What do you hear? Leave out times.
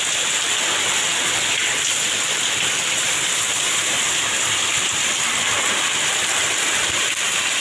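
Heavy rain pouring steadily onto bare earth and a wet paved lane: a dense, even hiss of drops striking the ground.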